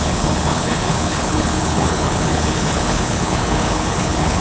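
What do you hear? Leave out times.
Airbrush spraying paint.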